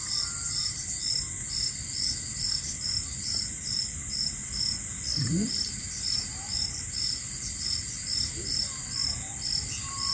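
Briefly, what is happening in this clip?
Crickets chirping.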